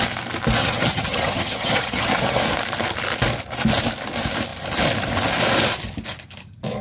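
Plastic courier pouch crinkling and rustling loudly as it is opened and the folded pants are pulled out, with scattered sharp crackles. The crinkling dies down about six seconds in.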